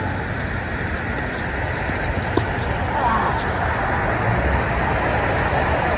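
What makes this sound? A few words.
traffic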